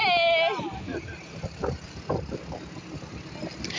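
Low road noise from a ride on a small motorbike, with engine and street traffic, opening with a short, wavering, high-pitched vocal exclamation.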